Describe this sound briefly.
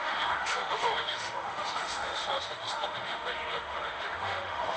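Arena ambience at a live MMA fight: a steady crowd rumble with shouted voices, and a few sharp knocks.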